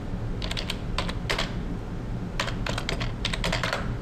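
Computer keyboard keystrokes as a command is typed: a few separate clicks in the first half, then a quicker run of clicks near the end.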